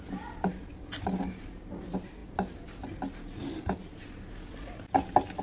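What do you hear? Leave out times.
Scattered kitchen clatter.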